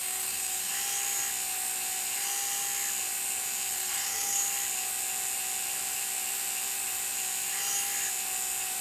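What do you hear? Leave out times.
Belt grinder running steadily with a high whine while a steel knife blade is ground against the abrasive belt.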